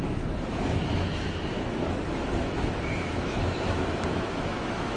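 R160A-2 subway car running through a tunnel, heard from inside the car: a steady rumble of wheels on rail and running gear, heaviest in the low end, with no pauses or stops.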